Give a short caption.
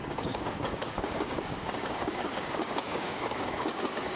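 A Meitetsu electric train passing, its wheels clattering over the rails.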